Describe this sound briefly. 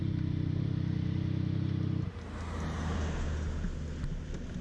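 Triumph motorcycle engine idling close to the microphone, loud and steady.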